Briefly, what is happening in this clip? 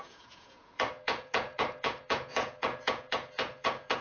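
A hammer riveting a metal barrel hoop on a bench vise.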